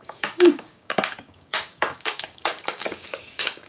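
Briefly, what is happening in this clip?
Close-up eating sounds: irregular wet clicks and smacks of chewing on stewed pig feet, coming in uneven bunches with short quiet gaps.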